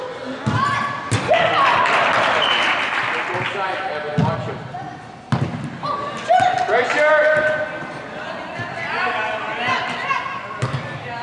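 Voices shouting and cheering in a large indoor soccer hall, over sharp thuds of a soccer ball being kicked; the loudest thuds come about a second in and about halfway through.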